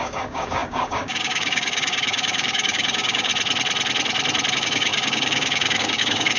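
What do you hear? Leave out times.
Spokeshave blade held in a honing guide, rubbed back and forth on a sharpening waterstone to hone a micro bevel.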